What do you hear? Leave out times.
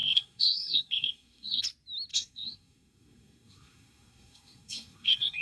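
A young tledekan laut, a flycatcher kept as a songbird, singing in repeated short bursts of high, quick warbling chirps.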